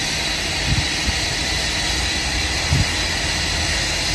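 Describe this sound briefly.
Class 730 Aventra electric multiple unit running slowly into the platform: a steady high whine from its electric traction equipment over a low rumble of wheels on rail, with a few knocks as the wheels pass over rail joints.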